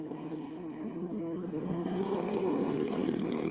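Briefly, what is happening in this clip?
Motorcycle engines on a racetrack, several bikes accelerating and passing, their pitch rising and falling.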